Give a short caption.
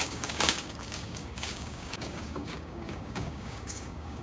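A large rub-on transfer sheet rustling and crinkling as it is handled and held against a drawer side.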